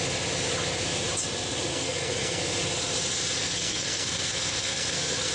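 Motorcycle engine running loud and steady, without revving.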